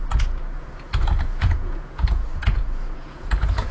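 Computer keyboard being typed on: a run of irregular keystrokes with short pauses between them, as a short file name is entered.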